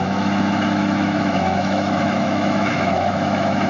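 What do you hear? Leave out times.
Fendt tractor engine running steadily under load, pulling a working New Holland big square baler, with a steady hum and rushing noise.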